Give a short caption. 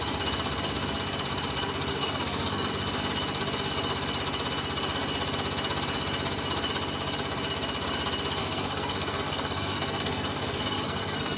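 A loud machine running steadily without a break.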